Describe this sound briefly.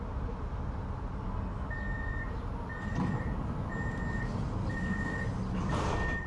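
Tram door-closing warning.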